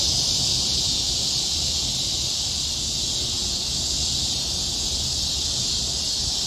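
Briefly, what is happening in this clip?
Scissor grinder cicada (Neotibicen pruinosus) calling.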